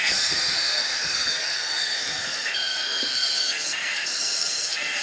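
Huina 1550 RC excavator driving on its tracks: a high electric whine from the small drive motors with the rattle of the tracks, coming in short on-and-off spurts.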